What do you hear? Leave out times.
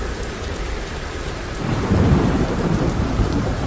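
Thunderstorm: steady rain falling over a low rolling rumble of thunder.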